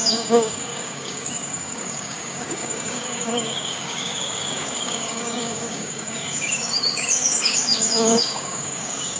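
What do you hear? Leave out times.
A steady high-pitched drone of insects runs throughout.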